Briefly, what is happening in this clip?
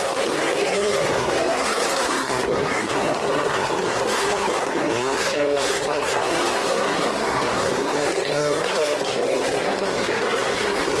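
Pickup trucks doing burnouts and donuts: engines held at high revs, the pitch wavering up and down, over the steady hiss of spinning, smoking rear tyres.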